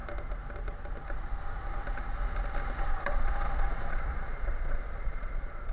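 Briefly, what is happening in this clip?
Muffled wind rush on a helmet-mounted camera in paraglider flight.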